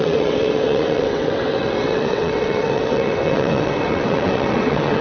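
Steady whine of a 1/14-scale RC model machine's motor and drive, one strong tone that barely shifts in pitch over a continuous hiss.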